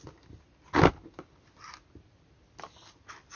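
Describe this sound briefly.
Handling noise from boxed charging cables in plastic-windowed packaging: scattered rustles and light clacks as the boxes are shuffled.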